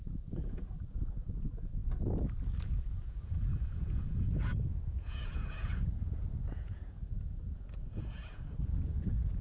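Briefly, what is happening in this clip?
Wind rumbling on the microphone, with several short bursts of whirring from a spinning reel being cranked.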